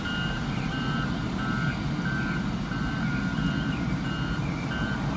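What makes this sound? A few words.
reversing alarm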